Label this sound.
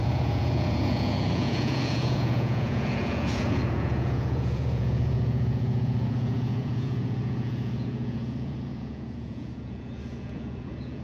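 diesel locomotive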